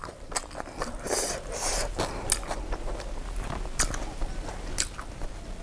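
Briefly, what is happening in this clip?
A person chewing a mouthful of rice and fish curry, with crunches and sharp mouth clicks now and then.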